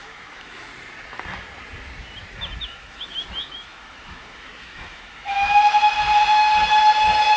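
Steam locomotive whistle sounding one steady, loud blast of about two and a half seconds, starting a little past the middle, over a low background rumble.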